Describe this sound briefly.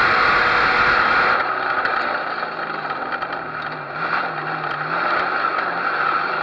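Figure-8 race car engine running and revving up and down, heard from the hood with its open air cleaner beside the microphone.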